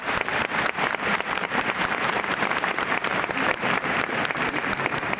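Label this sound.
knocker and applause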